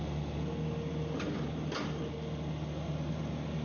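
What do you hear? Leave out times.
Takeuchi TL120 compact track loader's diesel engine running steadily under load as the machine drives and pivots on its rubber tracks over gravel.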